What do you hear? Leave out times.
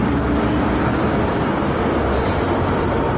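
MTR M-Train electric multiple unit running through an underground station without stopping: deep wheel rumble with a faint traction-motor whine rising in pitch.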